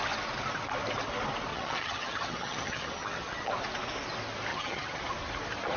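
Gondola being rowed: canal water lapping and trickling against the hull with small splashes and drips from the oar, a little louder near the end.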